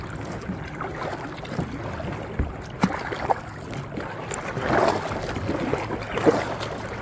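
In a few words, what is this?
kayak paddle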